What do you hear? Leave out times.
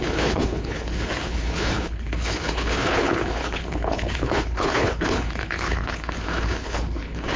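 Plastic wrapping and poly mailer bags rustling and crinkling as they are handled and packed into a fabric duffel bag, in irregular bursts with a few sharper crackles.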